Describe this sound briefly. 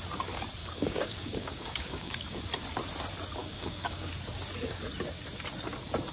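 Steady high-pitched insect chorus, crickets, with a couple of faint clicks and some soft scattered sounds underneath.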